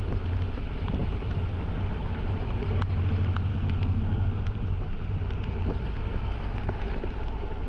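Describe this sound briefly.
Bajaj Dominar motorcycle's single-cylinder engine running steadily while riding along a rain-wet street.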